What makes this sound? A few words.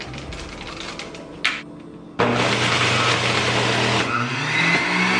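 juicer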